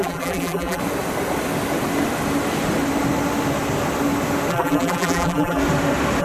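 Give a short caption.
ÖBB Cityjet electric multiple units running through the station: a steady electric hum.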